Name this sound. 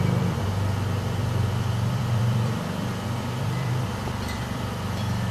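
hum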